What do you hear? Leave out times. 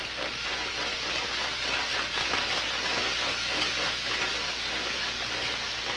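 Steady electrical hissing with a faint low hum, as of laboratory electrical apparatus running, unbroken throughout.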